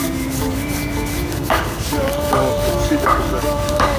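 A tool striking wood: five sharp knocks, the later ones coming about one every 0.8 seconds.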